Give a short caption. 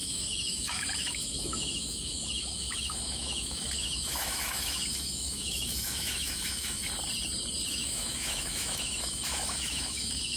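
Crickets chirping steadily in fast pulses, with a few splashes and drips of water as a mesh fish trap is lifted out of the water.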